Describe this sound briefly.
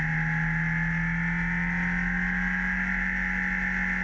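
Kawasaki motorcycle engine heard from the bike itself while riding.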